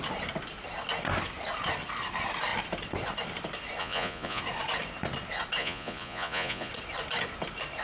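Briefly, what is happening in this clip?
Butterfly 828 kerosene pressure lantern burning with a steady hiss, while its base is worked by hand, giving irregular sharp metallic clicks and clinks. The lantern needs constant pumping to keep its pressure up.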